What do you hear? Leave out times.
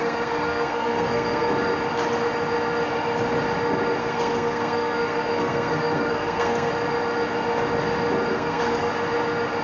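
A 1915 Crossley Brothers 150 hp single-cylinder horizontal gas engine running slowly.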